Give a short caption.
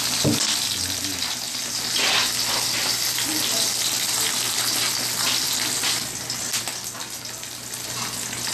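Chicken and pork adobo simmering in vinegar and soy sauce in a pan, a steady bubbling sizzle.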